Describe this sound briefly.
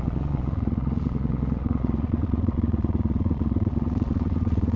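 Motorcycle engine running steadily, its pitch shifting a little up and down with the throttle.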